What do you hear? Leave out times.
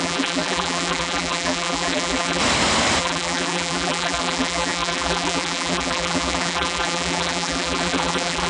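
Shallow stream rushing and splashing over rocks in a riffle: a steady, even rush of water.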